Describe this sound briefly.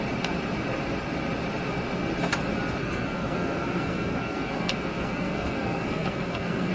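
Steady hum and rumble from an ATR 72-600 turboprop airliner on the ground, holding at a constant level, with a few faint clicks.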